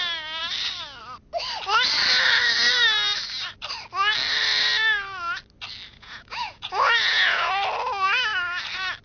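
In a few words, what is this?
baby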